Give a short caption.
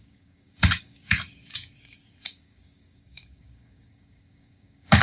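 Computer keyboard keys being pressed: a handful of separate, irregularly spaced keystrokes.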